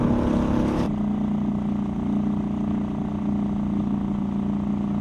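Small boat motor pushing a canoe, running steadily at one pitch. Its sound changes abruptly about a second in, then runs on at the same pitch.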